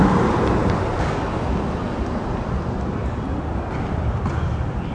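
Road traffic noise, a steady rush that slowly fades, with a few faint clicks.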